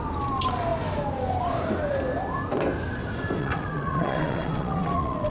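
An emergency-vehicle siren wailing, its pitch sliding slowly down and sweeping back up over and over, with overlapping wails. A sharp click sounds about three seconds in.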